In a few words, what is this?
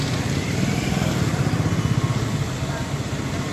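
vehicle engine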